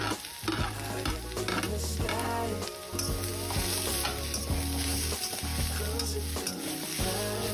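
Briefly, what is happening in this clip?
Onions, green peppers and carrot slices sizzling in a hot wok as they are stirred, with a metal spatula scraping and clicking against the pan.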